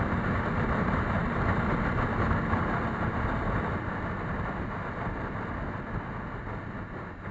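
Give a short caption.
Honda CBR250 motorcycle riding at speed, with heavy wind rush over the microphone and the engine running underneath.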